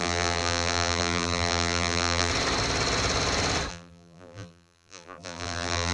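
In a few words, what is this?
sewing machine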